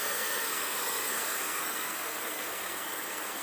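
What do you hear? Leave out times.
Handheld hair dryer blowing steadily across a person's hair, a loud, even rushing.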